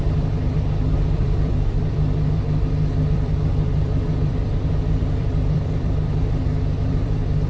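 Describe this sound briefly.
A small truck's engine idling while stopped, heard from inside the cab: a steady low hum with no change in pitch.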